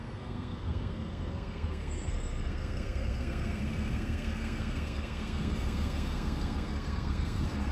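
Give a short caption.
City road traffic.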